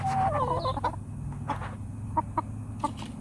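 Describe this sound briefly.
Dominique hens clucking: a few short calls.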